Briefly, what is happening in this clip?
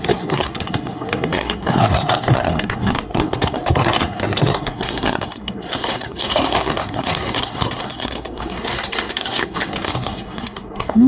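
Plastic food packaging crinkling and crackling as wrapped snacks are handled.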